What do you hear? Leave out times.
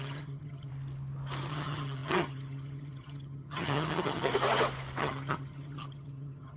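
Electric RC jet boat on a 6S LiPo under way: its motor and jet pump whine in short throttle bursts.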